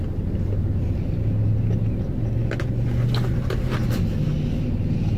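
Low steady hum inside a parked car's cabin, with a few faint clicks about two and a half and three and a half seconds in.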